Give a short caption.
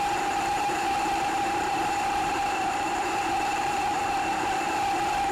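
Kawasaki Z800's inline-four engine running at a steady cruising speed, a constant drone with a steady higher whine above it, under an even rush of wind noise. The motorcycle is new and being run in.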